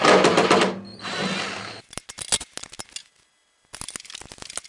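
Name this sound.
cordless driver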